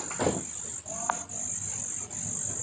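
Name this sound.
insect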